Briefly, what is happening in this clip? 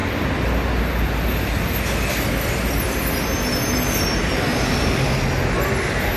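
City buses running along a busy avenue, a steady engine rumble over traffic noise.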